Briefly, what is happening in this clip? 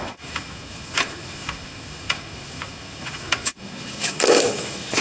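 A string of light, irregular clicks and taps.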